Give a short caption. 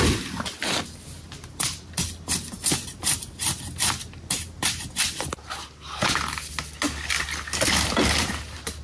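Dry leaf litter and undergrowth rustling and crackling under feet and hands, with many short snaps and knocks of sticks and bamboo poles being handled.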